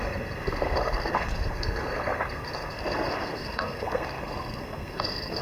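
Water lapping and splashing in the shallows, with a sharp click about three and a half seconds in and a smaller one a second and a half later. A faint steady high whine runs underneath.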